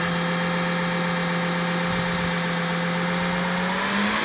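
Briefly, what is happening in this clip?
Pontiac G5's four-cylinder engine held at high, steady revs during a front-wheel burnout, with the spinning front tyre hissing on the dirt.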